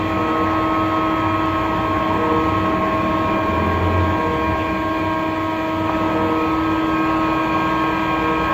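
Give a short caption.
Mazak CNC lathe running with its spindle turning a crankshaft: a steady mechanical hum made of several constant tones.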